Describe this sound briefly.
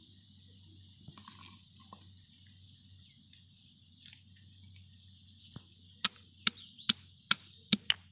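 Stone pestle pounding cashew nuts in a small stone mortar.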